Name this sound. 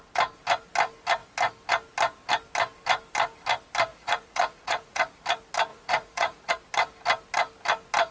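ticking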